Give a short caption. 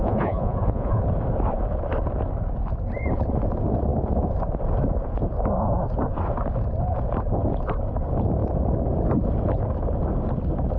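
Downhill mountain bike ridden fast down a wet, muddy track: a constant rush of wind and tyre noise, with frequent sharp rattles and knocks from the bike over rough ground.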